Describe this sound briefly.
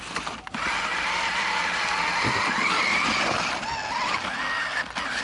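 Toy RC truck's electric motor and gears whining as it drives through snow, the pitch rising and falling with the throttle. A few short blips come first.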